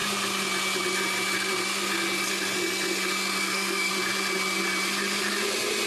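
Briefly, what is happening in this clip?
Countertop blender running at a steady whir as it blends a milky liquid mixture.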